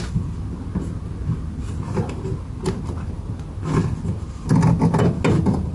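Hands working a headlight bulb out from behind the headlamp housing: small plastic clicks and scrapes at first, then a denser run of clicks and knocks from about four seconds in as the bulb is twisted and unclipped.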